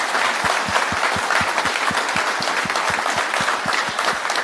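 Audience applauding, with a steady clapping beat of about five claps a second underneath the patter of many hands.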